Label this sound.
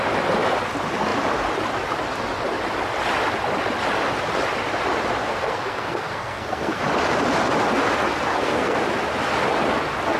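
waves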